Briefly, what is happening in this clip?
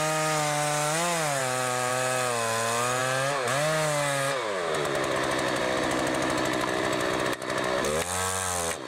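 Two-stroke chainsaw with a long bar sawing through a large tree trunk as part of felling it. Its engine pitch rises and falls again and again as the chain bites into the wood and frees up.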